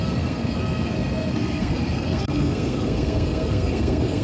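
Steady noise of a parked jet airliner running on the apron: a constant rush with a faint high whine. It drops out for an instant about halfway through.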